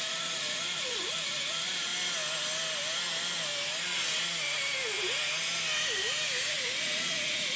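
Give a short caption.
Right-angle die grinder with a small abrasive disc grinding paint, rust and scale off steel to bare metal, preparing it for a clean weld. It runs with a steady high whine over a rushing hiss, and the pitch dips repeatedly as the disc is pressed into the metal.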